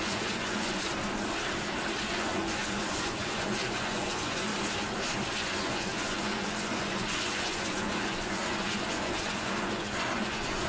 Soundscapes > Urban
NEG Micon power generating windmill turning
This is the sound produced by a NEG Micon power-generating windmill. The wind speed at the time of the recording on the Beaufort wind scale was 4Bft (moderate breeze, 20-28 km or 13-18miles) with gusts up to 6Bft (strong breeze, 38-49km or 25-31 miles). Field-recording.
energy, generating, NEG-Micon, power, renewable, source, wind, windmill